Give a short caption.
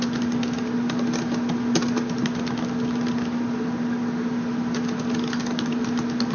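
Typing on a keyboard: a dense, irregular run of quiet key clicks with a few louder strikes, over a steady low hum.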